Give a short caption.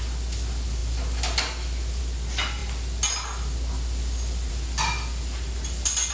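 Food frying on a restaurant flat-top griddle over a steady low hum.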